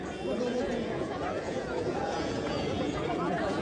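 Chatter of several people talking at once, fainter than a close voice, with no single speaker in front.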